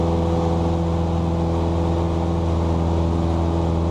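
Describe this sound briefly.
Cessna 172S's four-cylinder Lycoming engine running at climb power, heard in the cabin.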